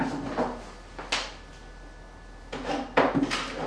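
Handling noise from an aesthetic-medicine machine's plastic cabinet as its storage is rummaged for a probe head: scattered clicks and knocks, a sharp click about a second in, a quiet stretch, then a cluster of knocks about two and a half seconds in.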